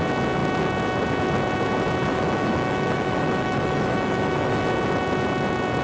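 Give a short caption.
Parrot Disco fixed-wing drone's electric pusher motor and propeller running at a constant high throttle. A steady, unchanging whine sits over a heavy rush of wind noise as the drone holds high-speed flight.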